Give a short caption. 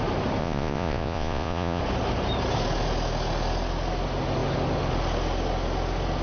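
Heavy diesel truck engine running steadily.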